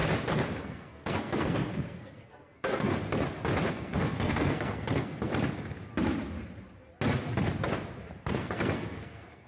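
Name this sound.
firecrackers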